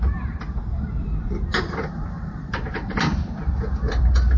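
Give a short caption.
Irregular metallic clicks and clinks of hand tools and brake parts as a blade brake is fitted back onto a Craftsman T240 mower deck.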